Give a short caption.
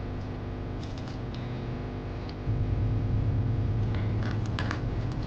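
Folded paper handled by fingers: faint crinkles and a handful of short, sharp clicks as the layers of a paper origami model are pressed and tucked.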